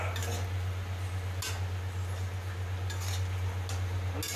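Steel spatula scraping and knocking against an aluminium kadai while stirring a dry fried mixture, with a sharp clink about one and a half seconds in and a quick cluster of clinks near the end. A steady low hum runs underneath.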